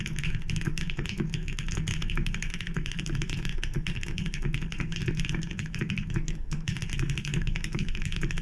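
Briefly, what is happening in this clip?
TGR Jane V2 mechanical keyboard with lubed retooled Cherry MX Black linear switches on an aluminium plate and Cherry G81-3000 keycaps, typed on in quick, continuous runs of keystrokes.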